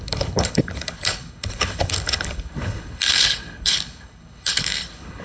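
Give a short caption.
Scattered small clicks and taps of a precision screwdriver and fingers on a laptop's video cable bracket and connector as its screws are removed and the cable is unplugged.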